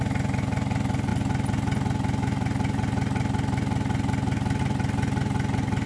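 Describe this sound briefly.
Isuzu C240 four-cylinder diesel engine running steadily at a constant low speed on a test stand.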